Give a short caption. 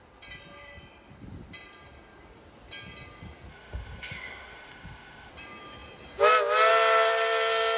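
ET&WNC No. 12, a 4-6-0 steam locomotive, blowing its chime whistle.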